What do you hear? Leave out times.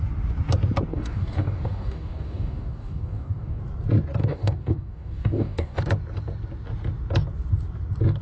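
Hand tools clinking against metal air-line fittings as a check valve is taken off and the fittings are worked loose and refitted.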